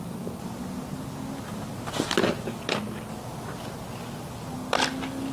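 A softball pitch and its return: a sharp slap at the pitcher's windmill release, then about half a second later the pop of the softball into the catcher's mitt. About two seconds after that there is one more sharp pop as the returned ball lands in the pitcher's leather glove.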